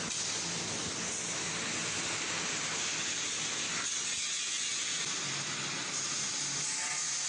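Steady machinery noise from a reinforcing wire mesh welding machine, a constant hiss over a faint low hum, with no distinct strokes.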